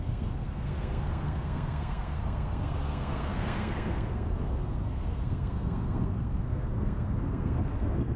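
Wind buffeting the microphone of a camera mounted on a moving car, over a steady low rumble of the car and its tyres on the road. A hissing rush swells and fades about three and a half seconds in.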